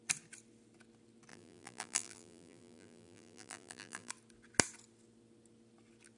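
Small scissors snipping off the overhanging ends of shingle strips on a model barn roof: a handful of short, sharp clicks at uneven intervals, the loudest about four and a half seconds in, over a faint steady hum.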